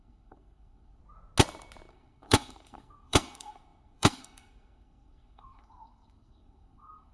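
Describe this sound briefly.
Tippmann U.S. Army Alpha Black paintball marker firing single shots on CO2.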